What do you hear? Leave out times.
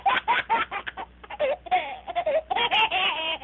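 Loud laughter from several overlapping voices.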